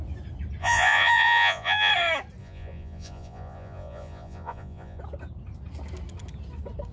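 A rooster crows once, starting about half a second in, in one loud call with a brief break near its end. Afterwards there are faint soft clucks and light ticks, fitting a bird pecking at feed on the ground.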